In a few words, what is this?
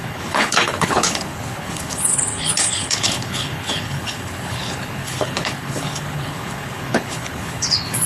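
paintbrush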